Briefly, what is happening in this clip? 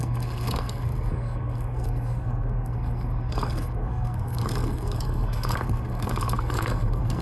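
Kittens playing.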